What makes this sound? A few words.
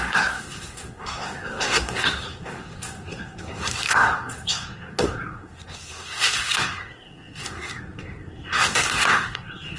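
pen on paper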